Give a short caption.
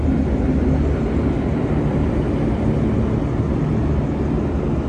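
V/Line VLocity diesel multiple unit drawing in alongside the platform.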